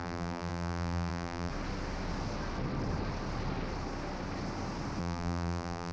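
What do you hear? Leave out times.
Helicopter in flight with the doors off: steady rotor and engine drone under heavy wind rush on the microphone.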